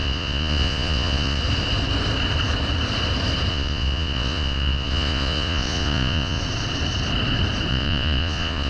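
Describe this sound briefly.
Wind buffeting the microphone, with water rushing, while windfoiling. A steady high whistle runs through most of it and breaks off briefly a few times.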